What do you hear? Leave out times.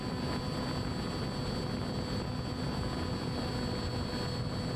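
RC airplane's motor and propeller running at a high, steady throttle, heard from a camera mounted on the plane.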